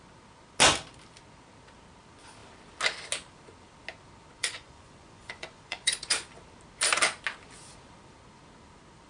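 Umarex Legends Cowboy lever-action CO2 BB rifle firing one sharp shot about half a second in. A run of clicks and clacks follows from about two and a half seconds in as the rifle is handled and cycled for the next shot.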